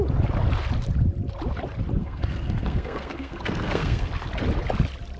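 Wind buffeting the microphone out on open water, a steady low rumble, with splashing from a hooked fish thrashing at the surface beside the boat.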